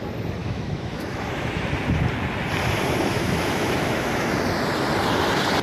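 Small surf washing up a sandy beach, the hiss of the breaking waves swelling from about a second in and building, with wind rumbling on the microphone. The sound cuts off suddenly near the end.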